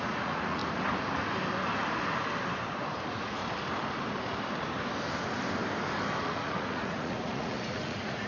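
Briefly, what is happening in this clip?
Road traffic noise.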